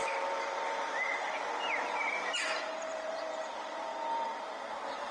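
The so-called 'sky trumpets' sound: a steady drone of several held, horn-like tones over a background hiss. Short bird chirps sound about one and two seconds in, and a sharper, louder one comes about two and a half seconds in.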